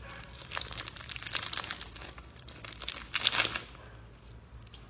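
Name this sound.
plastic wrapper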